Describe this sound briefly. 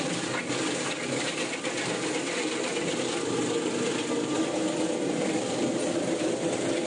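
Plastic scrap granulator running with a steady, loud mechanical drone, the machine that grinds reject caps and runners back into flakes for reuse.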